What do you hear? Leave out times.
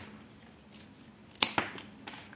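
Scissors snipping through pothos (Epipremnum aureum) stems to take cuttings.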